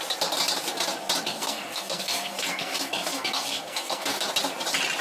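Metal wok ladle clanking and scraping against a wok in quick, irregular strokes as egg fried noodles are stir-fried, over the steady rush of a high-flame wok burner.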